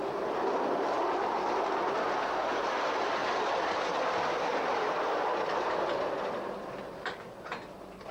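A 1:16 scale electric model tram running along its track: a steady rolling rumble that fades away about six and a half seconds in, with a few sharp clicks as it fades.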